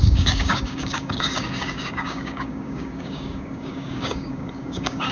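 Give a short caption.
Paperboard box being opened and handled: lid flaps and inner tray sliding and scraping, with scattered light taps.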